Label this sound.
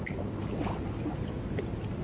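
waves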